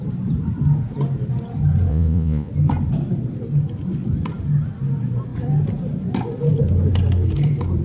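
Tennis balls being struck and bouncing on a grass court: a few sharp knocks a second or more apart, the clearest about three and six and a half seconds in, over quiet outdoor background.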